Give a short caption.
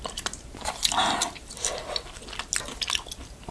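Close-miked chewing and biting of bibimbap dressed with crunchy raw radish salad and spring-cabbage kimchi, along with spoonfuls of soybean-paste stew: a steady run of wet crunches and mouth clicks, with a few louder bites.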